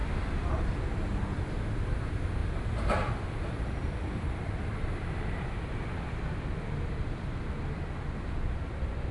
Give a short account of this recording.
walking in the small streets, Environmental sounds, Traffic Sound, Binaural recordings, Zoom H4n+ Soundman OKM II